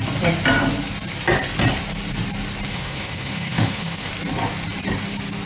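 Diced zucchini frying in a pan with a steady sizzle. About five sharp knocks of a knife on a wooden cutting board sound through it as a salmon fillet is cut.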